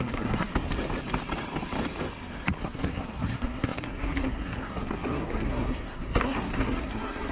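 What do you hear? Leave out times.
Downhill mountain bike ridden fast down a dirt trail: tyres rumbling and crunching over dirt and stones, with the chain and frame clattering over bumps and a steady rush of wind on the microphone.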